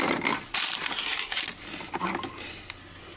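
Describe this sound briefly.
Loose metal hand tools clinking and clattering against each other as they are rummaged through in an old toolbox.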